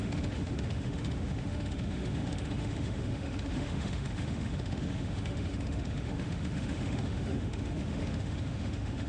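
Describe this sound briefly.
A group of stopped motorcycles idling together: a steady, low engine sound.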